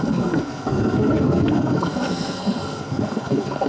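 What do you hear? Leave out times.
Scuba diver breathing through a regulator underwater.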